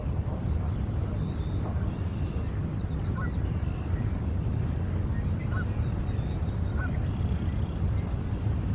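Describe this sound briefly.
Scattered short bird calls, many of them, over a steady low outdoor rumble of wind and river.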